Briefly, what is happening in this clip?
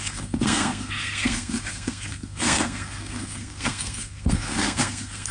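Coco peat and potting soil rustling and crunching as a gloved hand stirs them in a plastic tub.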